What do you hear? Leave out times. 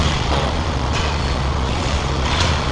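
Youth ice hockey game: skates scraping on the ice over a steady low rumble in the rink.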